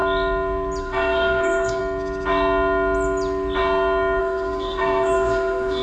at the church. bells tolling for the deceased one
12 June 2019, 12:05